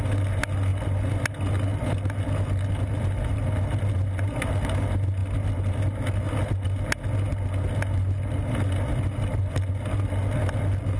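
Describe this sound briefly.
Bicycle riding on a concrete path, heard through a GoPro mounted on the seat post: a loud, steady low drone of road rumble and vibration, with frequent small knocks and rattles.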